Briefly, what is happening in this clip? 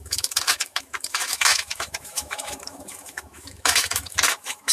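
Bubble wrap and plastic packaging crinkling and rustling in dense, irregular crackles as it is cut open and pulled apart by hand.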